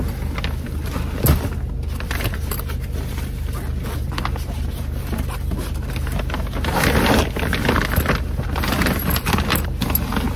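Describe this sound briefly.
Clothing and a towel rustling and being shuffled about in a car's cabin.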